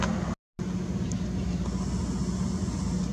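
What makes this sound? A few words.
engine hum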